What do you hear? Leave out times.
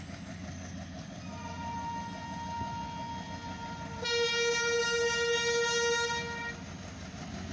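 Locomotive horn sounding long blasts.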